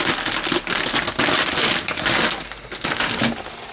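Plastic and paper wrapping on a flower bouquet crinkling as it is handled and cut open. The crackling is dense for the first two and a half seconds or so, then becomes sparser and quieter.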